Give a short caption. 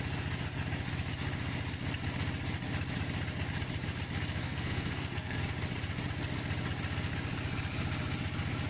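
Large band sawmill running steadily, its blade ripping lengthwise through a big log: an even low machine drone under the noise of the cut.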